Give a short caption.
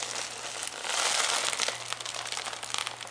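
Red foil (Mylar) helium balloon crinkling and rustling as it is squeezed and handled, with hissing while helium is breathed in from its neck.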